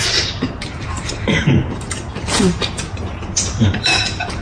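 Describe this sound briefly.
Hot and sour noodles being slurped up from a bowl in a series of short, loud sucking slurps, with mouth and chewing noises between them.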